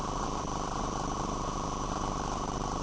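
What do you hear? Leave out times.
Steady, unchanging machine hum with several constant tones, like an engine running at idle.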